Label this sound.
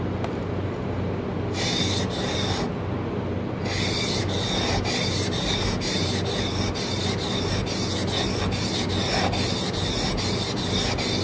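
sharpening stone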